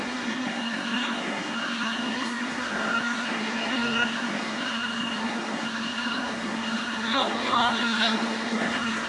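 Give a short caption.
Open-field background with a steady low hum and a faint beeping tone that repeats on and off.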